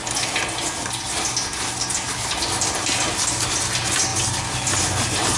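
Engine oil running out of a John Deere 5075E tractor in a steady pouring stream during an oil change, over a low steady hum, slowly growing a little louder.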